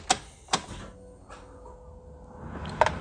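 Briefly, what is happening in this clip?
Sharp clicks and taps as the Mazda 2's ignition is switched on at the steering column.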